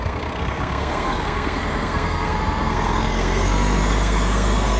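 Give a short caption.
Caterpillar 950B wheel loader's diesel engine running as the machine is driven about, its note and a whine rising and falling several times.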